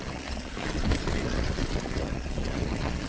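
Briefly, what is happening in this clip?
Wind rumbling on the microphone of a camera riding along on a hardtail mountain bike, with the tyres crunching over dirt and rock and the bike rattling and clicking over the bumps.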